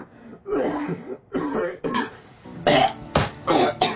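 A man clearing his throat with a rough, voice-like rasp, then coughing hard four or five times in the second half. He is sick and has lost his voice.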